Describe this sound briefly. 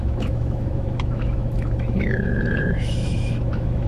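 Chewing of fast food with small mouth clicks, over a steady low hum inside a car.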